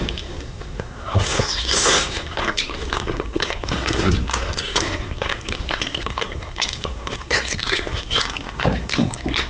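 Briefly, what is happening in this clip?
A person eating close to the microphone: repeated crisp crunching and chewing of battered Korean fried food (twigim), in irregular bites and chews.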